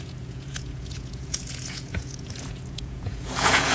Blood Gush and Squelch
Sounds of blood/flesh being squeezed, gushing and squelching. Created by squeezing watermelon innards.